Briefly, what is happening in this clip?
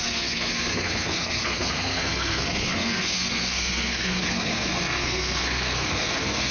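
Automatic cap assembly machine running: a steady, dense hiss of machinery noise with a low hum underneath.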